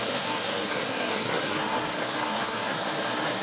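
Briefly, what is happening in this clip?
Diesel engine of a three-axle all-terrain mobile crane running loud and steady while the crane sits stuck in deep mud ruts.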